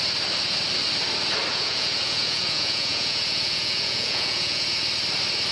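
1000mm air bubble film making machine running steadily, a constant machine noise with a high hiss over it.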